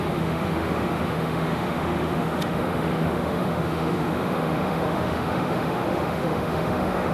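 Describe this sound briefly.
Steady low drone of a ship's diesel engine.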